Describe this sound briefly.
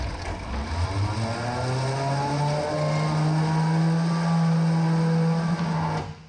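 Electric hoist motor running as it lowers a heavy tractor transmission case on its chain.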